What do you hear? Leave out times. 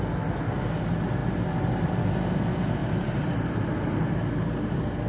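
Eicher truck's diesel engine running and road noise heard from inside the cab while driving, a loud steady drone.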